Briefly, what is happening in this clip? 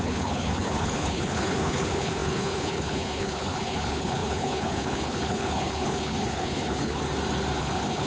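Kubota Dynamax Revo ER470 combine harvester running steadily while it cuts and threshes rice: a continuous diesel engine and machinery drone with a few steady tones through it.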